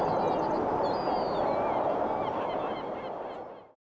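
Outdoor ambience of birds chirping over a steady rushing noise, fading out to silence near the end.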